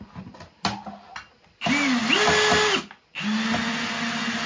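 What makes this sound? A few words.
drill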